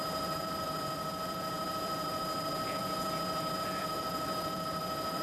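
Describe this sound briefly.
Bell JetRanger helicopter in steady cruise, heard from inside the cabin: a constant high turbine whine over the rumble of the rotor and airframe.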